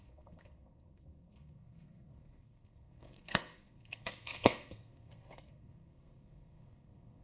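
A handful of sharp clicks and knocks packed into about a second, starting three seconds in: the halves of a 3D-printed PLA+ plastic die being pulled apart and set down on a steel fixture table, freeing the pressed aluminium sheet. The rest is a low, quiet room hum.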